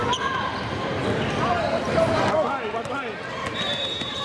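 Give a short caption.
Basketballs bouncing on a hardwood gym floor amid indistinct chatter of many voices.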